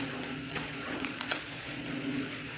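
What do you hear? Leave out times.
Clear plastic packaging bags crinkling and rustling as baby clothes are pulled out and handled, in spells.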